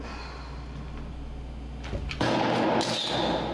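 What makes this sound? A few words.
knocks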